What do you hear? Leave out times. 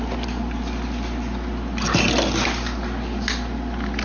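Small tabletop handling noises over a steady low room hum.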